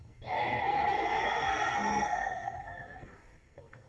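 A woman's long, slow audible exhale, faint and lasting nearly three seconds, breathed out in time with a flowing yoga movement.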